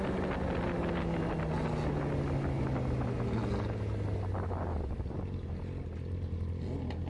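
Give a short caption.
Yamaha R6 sport bike's inline-four engine, revs falling steadily as the bike rolls off the throttle and slows.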